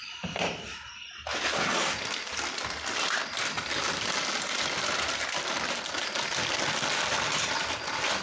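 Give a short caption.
A sharp click.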